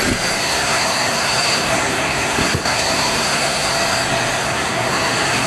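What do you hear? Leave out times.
Geepas 2300 W drum vacuum cleaner running steadily at full power, pulling a cloth held to its suction inlet.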